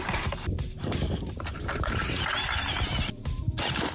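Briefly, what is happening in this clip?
Radio-controlled rock crawler working over rock.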